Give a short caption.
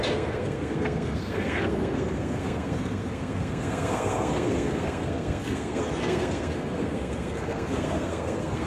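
Freight cars of a mixed manifest train rolling past at close range: a steady, loud rumble and rattle of steel wheels on the rail, with occasional clicks of wheels over rail joints.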